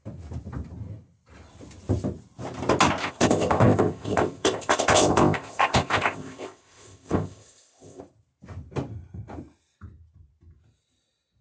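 A run of hammer blows driving a nail into a dory's wooden rail, closely spaced and loudest through the middle, then a few lighter taps before stopping.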